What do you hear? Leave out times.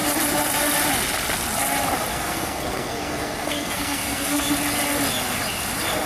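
Radio-controlled speed boat running at speed across a pond: its motor drones with a pitch that wavers and shifts as it turns and throttles, over a steady hiss.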